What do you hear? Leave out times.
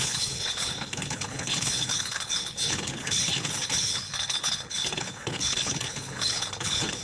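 Plastic drink bottles crackling and clattering as they are grabbed from a trolley full of empties and fed one by one into a reverse vending machine, over the steady whir of the machine's intake mechanism.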